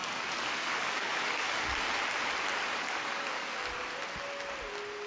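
Lecture audience applauding, the clapping thinning toward the end. About halfway through, a single steady held tone comes in and steps down slightly in pitch.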